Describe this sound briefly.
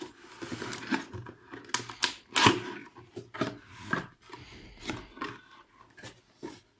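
Cardboard camera packaging being handled and opened: an outer sleeve slid off the box and inner flaps folded back.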